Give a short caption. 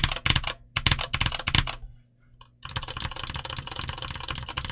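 Redragon Yama K550 full-size mechanical keyboard with Redragon Purple tactile switches, an aluminum plate and ABS OEM keycaps, typed on. A few separate heavy keystrokes come first.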